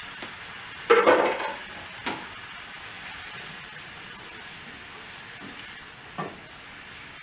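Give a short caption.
Onion, garlic and jalapeño frying in a skillet with a steady sizzle as chopped tomatoes are tipped in.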